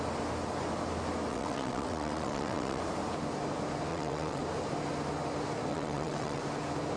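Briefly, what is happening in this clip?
Rice mill machinery and its steam plant running steadily.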